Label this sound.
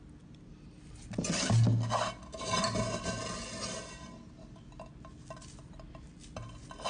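dishes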